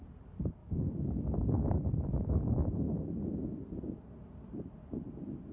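Wind buffeting the microphone: an uneven low rumble in gusts, heaviest from about a half to two and a half seconds in.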